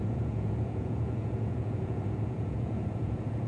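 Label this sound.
bus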